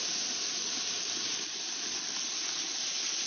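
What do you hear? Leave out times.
N-gauge model electric train running on TOMIX canted track.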